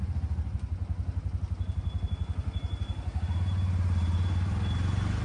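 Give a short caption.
A CNG autorickshaw's single-cylinder engine running under way, heard from inside the passenger cabin as a steady low rumble.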